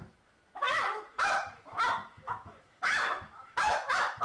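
A Boston terrier barking repeatedly, about seven sharp barks in quick succession, at a cast-iron dog figure it is attacking.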